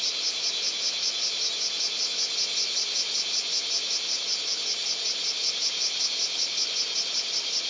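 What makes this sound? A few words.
cicada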